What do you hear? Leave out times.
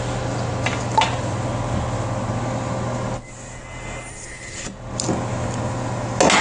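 Short high beeps from an ultrasonic welder's keypad as a new weld time is entered.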